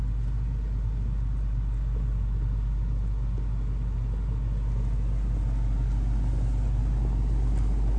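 Caterpillar 140K motor grader's six-cylinder diesel engine running steadily under load as it pushes crushed rock with its blade, growing gradually louder as the machine approaches.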